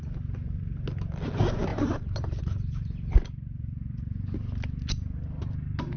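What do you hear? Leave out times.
Tools and metal parts knocking, clinking and scraping in irregular bursts during hand work on an AC condenser fan motor, over a steady low hum.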